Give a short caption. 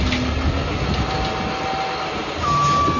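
2003 Freightliner FL80 dump truck's diesel engine running steadily.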